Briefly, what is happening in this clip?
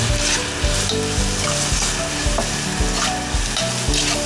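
Onion, garlic and chicken bouillon cube sizzling in hot oil in a metal wok, sautéing.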